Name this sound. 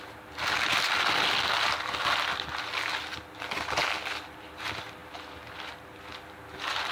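paper wrapper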